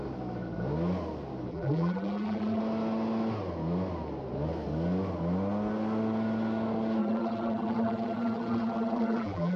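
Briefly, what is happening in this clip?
Gas-powered leaf blower running, its throttle repeatedly eased off and opened again so the pitch wavers up and down.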